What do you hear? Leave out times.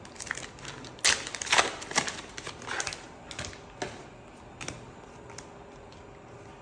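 Trading cards being flicked through in the hand and dropped onto piles on a playmat.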